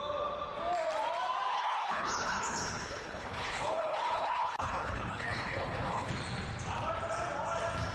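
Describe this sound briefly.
Basketball game in a large echoing sports hall: players and the bench shouting.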